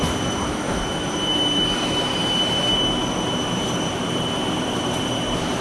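Haas ST20 CNC turning centre running with its spindle turning and coolant spraying while a drill and tool work the spacer bar stock: a steady high whine over a wash of hiss.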